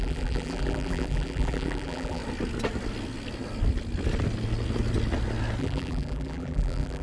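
A 2019 Santa Cruz Blur full-suspension carbon mountain bike riding over a dirt singletrack: a steady low rumble of the tyres and the bike rattling over the ground, with a few sharp knocks from bumps.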